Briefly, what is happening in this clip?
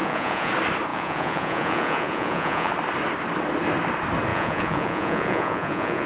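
Jet airliner engines running as aircraft taxi, a steady loud noise.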